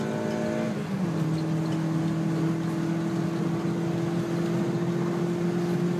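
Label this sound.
car engine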